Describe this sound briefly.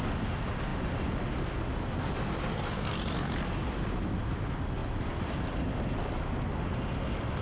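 Wind buffeting the microphone of a moving motorbike, over steady engine and road noise.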